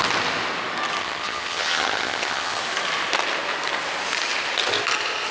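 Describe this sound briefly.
Ice hockey play on a rink.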